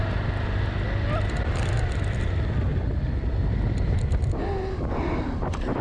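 Enduro motorcycle engine running steadily while riding through sand, with wind buffeting the microphone.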